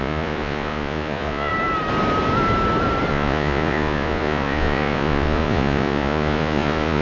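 Ocean surf breaking and washing up a beach in a steady rush. About one and a half seconds in comes a faint, high, drawn-out call.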